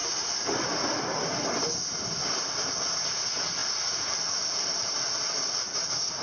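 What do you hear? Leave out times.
Cutting torch hissing steadily as it burns out the steel center of a sprayer wheel rim.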